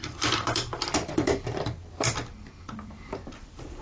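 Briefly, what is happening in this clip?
Hard plastic toy pieces clicking and knocking against each other as they are handled, in irregular sharp clicks with brief clusters.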